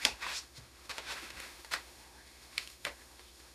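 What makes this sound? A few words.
cat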